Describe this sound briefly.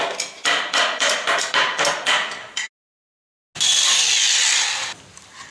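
Electric hand drill boring into a wooden door for a lock fitting, running in three bursts with its pitch shifting under load.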